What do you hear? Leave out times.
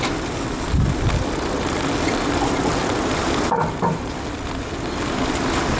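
Street noise while cycling.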